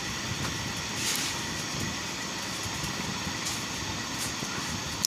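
Steady low rumbling background noise, with a couple of faint clicks.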